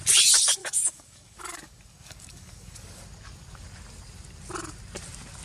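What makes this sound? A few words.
monkey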